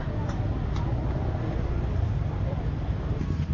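Steady low rumble of busy street traffic, with faint voices of people nearby.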